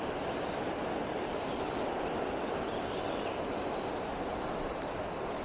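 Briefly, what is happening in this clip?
Steady rush of a fast-flowing river running high with snowmelt.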